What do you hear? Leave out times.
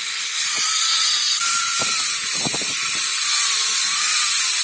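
Small electric angle grinder running with an abrasive wheel, scouring rust off steel parts: a high motor whine that sags and recovers in pitch as the wheel is pressed onto the metal and eased off, over a steady scratchy hiss.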